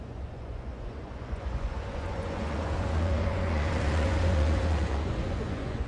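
A coach bus driving past on a highway: its engine hum and tyre and wind noise build as it approaches, are loudest as it passes close about four seconds in, then drop away.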